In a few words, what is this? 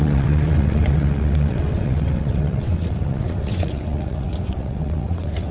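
engine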